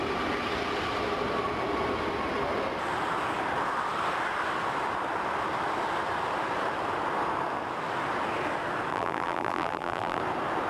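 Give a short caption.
Jet engines of an Airbus A380 rolling out after touchdown: a loud, steady rush of engine noise with a whine that falls slowly in pitch.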